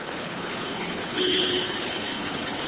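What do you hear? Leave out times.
Busy street traffic with cars passing and people talking.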